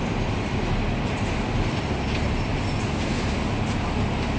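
Steady low rumble inside a Hong Kong double-decker tram, with street traffic around it.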